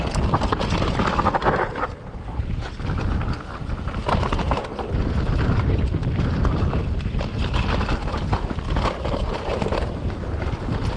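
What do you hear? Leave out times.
Wind rushing over an action camera's microphone during a mountain-bike descent.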